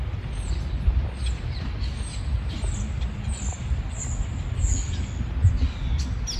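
Small birds chirping repeatedly in short high calls over a steady low outdoor rumble, with a couple of loud low thumps near the end.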